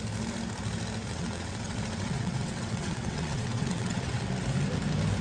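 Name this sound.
monster truck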